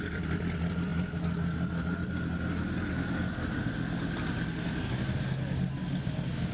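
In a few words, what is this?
car engine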